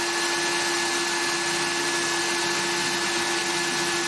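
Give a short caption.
A few faint clicks of handling.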